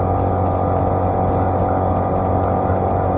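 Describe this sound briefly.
Outboard motor of an Ankona Shadow Cast 16 skiff running at a steady high-speed pitch on a full-speed run, with water rushing and spraying along the hull.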